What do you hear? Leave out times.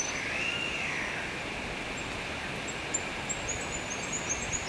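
Bush ambience at dusk.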